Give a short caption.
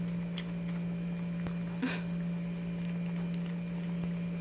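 A steady low electrical-sounding hum.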